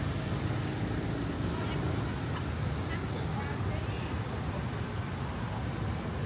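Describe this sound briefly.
Steady city street traffic: motorbikes and cars running past on a wet road, with voices of people nearby mixed in.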